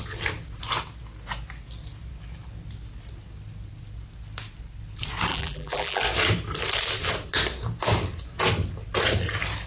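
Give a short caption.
Clear slime mixed with beads and glitter being squeezed, pressed and stretched by hand in a glass dish, making wet sticky clicks and pops in dense irregular runs.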